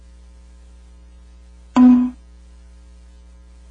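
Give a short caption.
Steady electrical mains hum.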